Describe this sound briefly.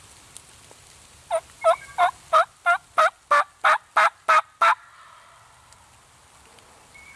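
Wild turkey yelping.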